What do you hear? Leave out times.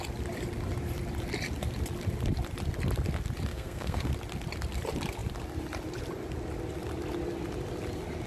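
A motor running with a steady low rumble and a constant hum, with scattered small clicks and knocks over it.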